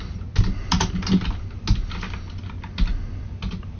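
Typing on a computer keyboard: a run of separate keystrokes coming unevenly, with short pauses between them.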